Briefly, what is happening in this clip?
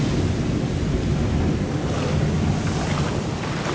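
Ocean surf washing in, with wind buffeting the microphone.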